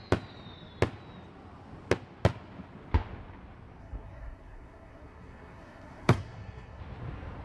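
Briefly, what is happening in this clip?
Fireworks display.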